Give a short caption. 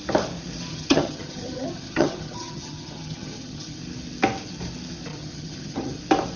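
Chopped onions sizzling in hot oil in a frying pan while a wooden spoon stirs them, scraping and knocking against the pan a dozen or so times at irregular intervals.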